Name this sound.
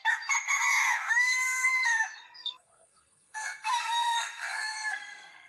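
rooster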